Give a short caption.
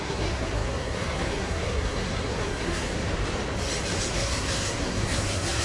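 Freight cars of a CSX mixed freight train rolling past: a loud, steady rumble of steel wheels on rail.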